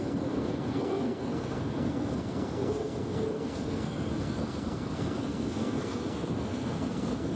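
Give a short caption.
Cars of a passing freight train rolling by: a steady rumble with the clickety-clack of steel wheels over the rail joints.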